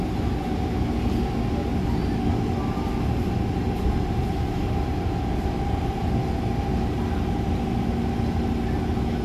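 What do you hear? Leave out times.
Electric commuter train coming to a stop.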